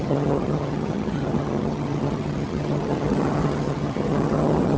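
Thunder rumbling through a thunderstorm, swelling louder over the last couple of seconds.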